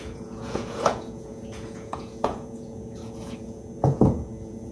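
Boxes and packaging being handled on a table: a few short knocks and taps, one about a second in, one about two and a half seconds in and a close pair about four seconds in, over a faint steady hum.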